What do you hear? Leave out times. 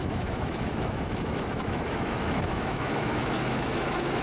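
Go-kart's small gas engine driving through a belt torque converter while the kart is under way, its note climbing slowly as it gathers speed.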